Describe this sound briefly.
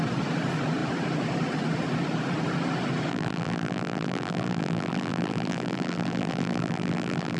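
Steady outdoor rushing noise with no distinct events, strongest low down and unchanging throughout.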